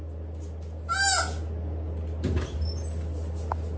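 A baby's short, high-pitched squeal about a second in, rising then falling, over a steady low hum.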